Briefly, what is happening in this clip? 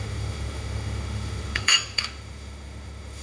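Glassware clinking a few times as a glass plate and bowl are knocked together.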